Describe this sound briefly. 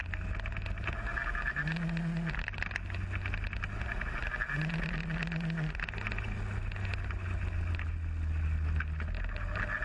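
VéloSoleX moped's small two-stroke engine running hard, heard from on board the bike. Its note drops and climbs back several times.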